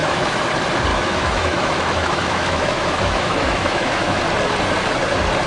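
Steady rush of water from a stream cascading over rocks at the foot of a waterfall, with uneven low rumbles underneath.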